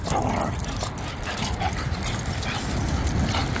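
Dogs playing on leash, making faint vocal noises over steady outdoor background noise.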